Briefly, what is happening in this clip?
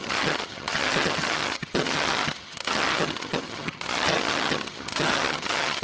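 Evolution Fireworks Noi-Z compound cake firing: a fast run of launch thumps and bursting stars with dense crackling.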